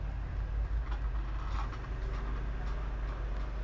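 Market stall background noise, carried by a steady low rumble, with a few faint clicks and rustles.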